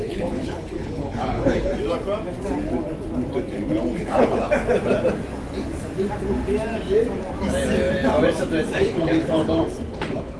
Namur, Belgique - Bar terrace
Near the train station, people are sitting on the terrace and speaking loudly. During this time, we guess a good-natured discussion. Namur is a warm city.
Namur, Belgium, 23 November